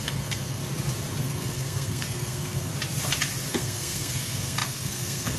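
Sliced beef sizzling as it is tipped into a hot frying pan of onions and stirred, with the spatula clicking and scraping against the pan. The sizzle grows louder about halfway through, over a steady low hum.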